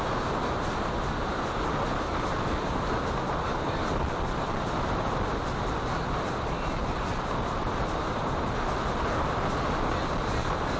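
Steady rush of wind and engine noise from a CR5 motorcycle cruising at highway speed, picked up by a camera mounted on the bike.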